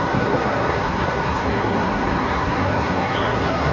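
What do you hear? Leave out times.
Steady outdoor city background noise.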